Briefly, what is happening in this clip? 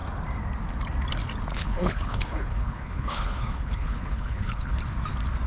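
Wind rumbling on the microphone, with water splashing and dripping in a wet carp unhooking mat as a common carp is handled and lifted out.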